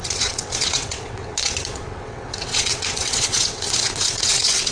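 A small crinkly plastic toy wrapper being torn and pulled open by hand: rapid crackling and crinkling that eases off briefly and then comes denser in the second half.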